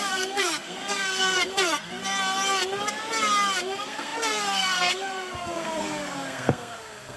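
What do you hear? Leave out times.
Electric hand planer cutting a hardwood block, its motor whine dipping in pitch under load with each bite and recovering.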